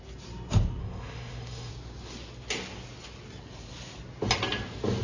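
A door being opened and shut, with a loud thump about a second in and a few lighter knocks and clatters near the end.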